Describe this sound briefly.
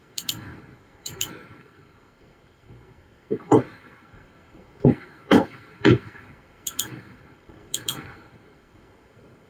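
An irregular series of sharp clicks and knocks, some in quick pairs.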